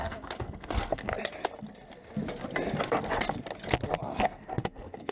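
Plate armour and weapons clattering in close hand-to-hand fighting: a fast, irregular run of sharp metallic knocks and clanks, easing briefly about one and a half seconds in.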